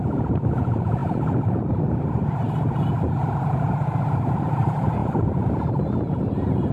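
Steady, loud road noise of a motorcade of cars and pickups driving along, heard from a moving vehicle in the convoy.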